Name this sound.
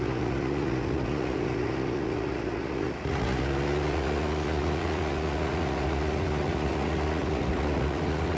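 aircraft engine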